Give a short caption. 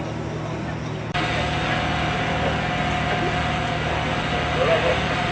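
An engine running steadily under people's voices.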